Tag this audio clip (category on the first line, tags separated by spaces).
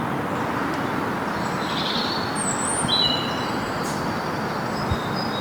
Soundscapes > Nature
Bird Birds Birdsong Day Environment Field-recording Forest Nature Park Peaceful Traffic Trees Wind